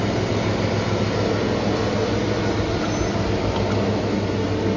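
A steady low mechanical hum, like a motor or engine running, unchanging throughout.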